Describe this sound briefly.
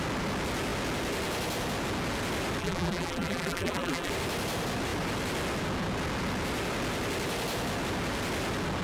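Heavily distorted, clipped effects-edit audio: a steady, very loud wall of harsh noise with no clear tune or voice.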